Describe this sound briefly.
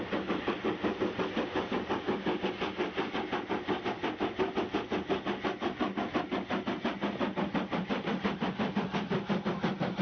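LNER Q6 0-8-0 steam locomotive No. 63395 working hard past at speed, its two-cylinder exhaust beating rapidly and evenly.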